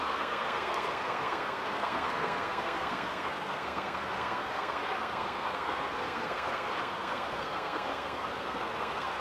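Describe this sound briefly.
River water rushing steadily over rocks.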